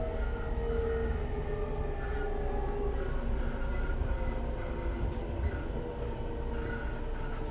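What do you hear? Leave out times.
E217-series electric train running and slowing down: its inverter and traction motor whine, several tones together, falls steadily in pitch over a constant low rumble of wheels on track.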